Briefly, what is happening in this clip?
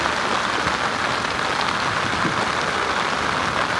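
Rain falling on a river's surface: a steady, even patter of drops hitting the water.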